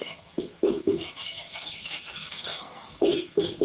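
Felt-tip marker writing on a whiteboard: faint scratchy rubbing with a run of short, separate strokes, a cluster about half a second to a second in and another near the end.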